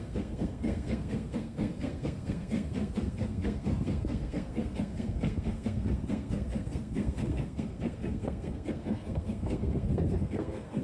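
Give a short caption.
Steam-hauled train under way, heard from an open carriage window: a steady rush of steam, exhaust and running gear.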